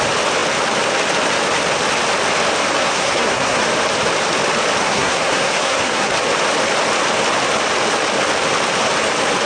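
A steady, even hiss of outdoor background noise, unchanging throughout with no distinct events.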